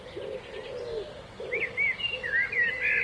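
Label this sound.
songbird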